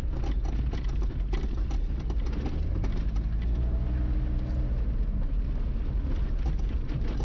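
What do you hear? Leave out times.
Car driving slowly, heard from inside the cabin: a steady low engine and tyre rumble with scattered light knocks and rattles.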